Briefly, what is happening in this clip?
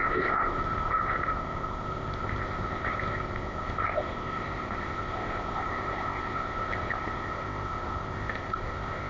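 Pool water splashing and gurgling around a swimmer doing backstroke, with a steady wash of water and scattered sharp knocks.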